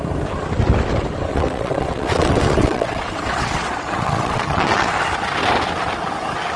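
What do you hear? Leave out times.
Police helicopter hovering close overhead during a hoist rescue.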